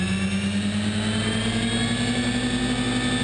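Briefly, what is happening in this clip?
Compass 7HV electric RC helicopter's motor and rotor spooling up, heard from a camera on its landing skid.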